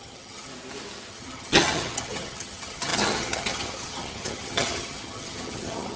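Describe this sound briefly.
Judo practice on tatami mats: scattered thuds of bodies and feet hitting the mat.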